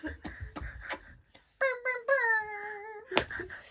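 A woman's voice singing one held note, about a second and a half long, that dips slightly and then wavers, after a few soft clicks and knocks of handling; a sharp click follows it.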